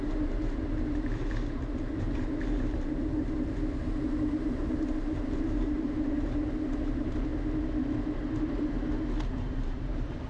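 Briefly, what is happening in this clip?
Vehicle running.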